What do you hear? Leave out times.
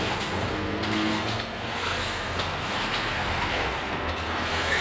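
Steady background road-traffic noise.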